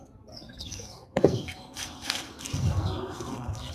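Thin plastic bag rustling and crinkling as rompope is poured over a gelatin in it and the bag is twisted shut, with one sharp tap about one and a half seconds in.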